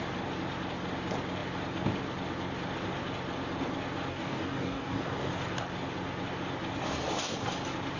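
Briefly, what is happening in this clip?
Rear-loader garbage truck's diesel engine idling steadily.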